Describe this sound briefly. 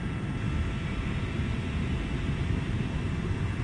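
Steady low rumble of a Falcon 9 first stage's nine Merlin 1D engines firing during ascent, carried on the rocket's onboard camera audio, with faint steady high tones above it.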